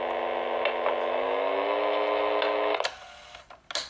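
The speaker of a Sony M-2000 microcassette transcriber gives a steady, pitched drone for about three seconds, which cuts off with a sharp click. A second click of a control button follows about a second later.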